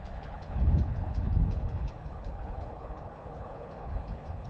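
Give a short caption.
GWR pannier tank steam locomotive and its train running past at a distance.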